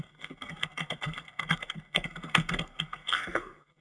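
Computer keyboard typing: a run of irregular key clicks as a phrase is typed out, stopping just before the end.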